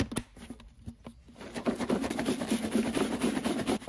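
A plastic cottage cheese tub's lid pressed shut with a few sharp clicks, then, from about one and a half seconds in, the tub shaken hard for a couple of seconds with corn kernels and dye tumbling inside, mixing the corn through the dye for bait.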